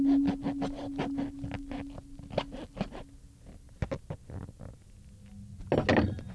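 A metal table knife scraping and sawing at black plastic sheeting in quick strokes, about four or five a second, then a few slower scrapes. About five and a half seconds in comes a louder sharp burst as the plastic gives way around the blade.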